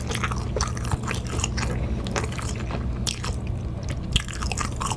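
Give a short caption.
Close-miked eating: teeth biting and tearing meat off an oven-roasted turkey leg and chewing it, a dense run of small clicks and crackles. A steady low hum runs underneath.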